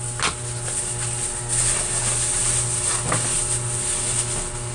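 A thin plastic bag is handled close to the microphone, giving a soft crinkly hiss. A sharp click comes about half a second in and a fainter tap about three seconds in, over a low steady hum.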